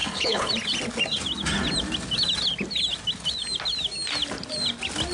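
Baby chicks and ducklings peeping nonstop, many short high peeps several a second, overlapping one another.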